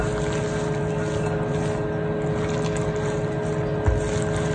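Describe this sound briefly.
A salad of dressed glass noodles and vegetables being tossed with tongs in a glass bowl: a faint wet rustle over a steady hum.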